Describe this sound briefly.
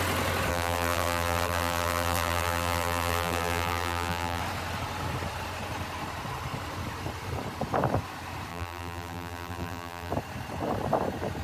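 Engine of a John Deere 6000 sprayer idling with a steady low hum.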